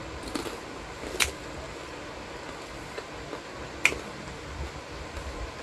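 Mostly quiet, with a few faint, sharp clicks a second or more apart: mouth and chewing sounds of people eating dry crackers.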